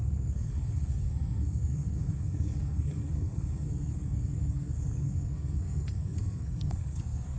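Steady low rumble, with a few light clicks near the end.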